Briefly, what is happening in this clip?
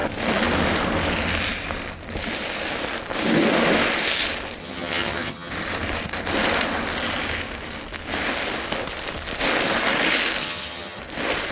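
A sponge soaked with thick shampoo suds, squeezed and kneaded by hand: wet squelching and crackling foam, with soapy water running off. The sound comes in repeated swells as the sponge is pressed and released.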